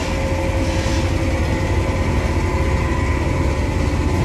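A motor whines up in pitch at the start, then runs with a steady, even hum over a low rumble.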